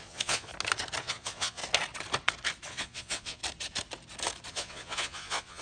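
Scissors snipping through a sheet of paper: a quick run of short, crisp snips, several a second, as the blades work along a cutting line.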